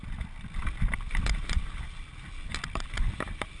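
Mountain bike ridden over a rough, rutted dirt trail: the tyres rumble on the dirt, and the bike rattles and clicks sharply over the bumps, most thickly in the second half.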